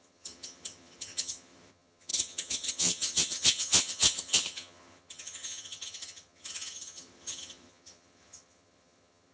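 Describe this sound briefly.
A snap-off utility knife's blade being slid in and out, making fast runs of ratchet-like clicks in several spells. Before that there are a couple of soft thumps and some rustling.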